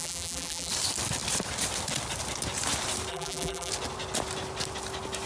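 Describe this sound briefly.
Sheep moving about on dry, twiggy ground: faint shuffling hoof steps with a few sharp clicks and knocks.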